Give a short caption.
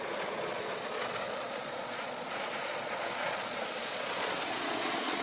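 Steady hiss of a hand-held butane torch flame lighting a sparkler, with the sparkler fizzing as it catches.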